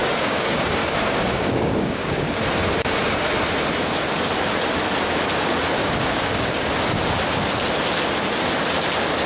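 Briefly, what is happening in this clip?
Torrential rain driven by strong wind.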